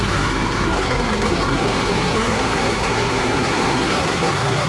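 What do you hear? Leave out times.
Royal Enfield Bullet 500 single-cylinder motorcycle engine running on the road, under loud wind and road noise.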